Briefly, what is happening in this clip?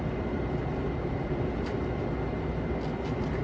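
Steady even background hum with a faint steady high whine, with a few light clicks of a metal fork against a paper plate as pancakes are cut.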